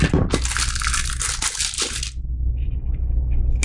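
Crinkling and rustling as something is handled, for about two seconds, then a few faint light clicks and taps.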